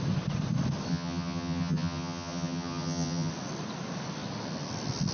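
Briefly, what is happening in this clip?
Steady high-pitched chorus of insects such as crickets.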